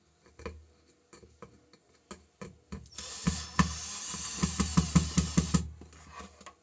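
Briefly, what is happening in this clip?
IZOM 12-volt cordless drill driving a screw into a wooden board.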